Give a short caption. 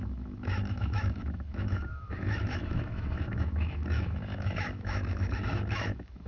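Wind buffeting the deck-mounted camera of a radio-controlled sailing yacht under way, a steady low rumble with rough surges, mixed with water splashing and slapping against the small hull.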